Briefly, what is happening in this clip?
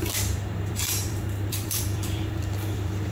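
Phone box packaging being handled and opened: scattered small clicks and rustles.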